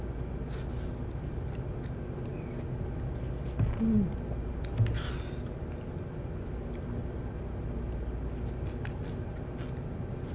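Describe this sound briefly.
Eating sounds: chewing, with scattered light clicks of chopsticks and a spoon against bowls and takeout containers. A steady low hum runs underneath.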